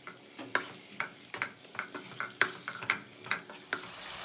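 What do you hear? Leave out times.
Beef cubes frying in oil in a nonstick kadai, stirred with a wooden spoon.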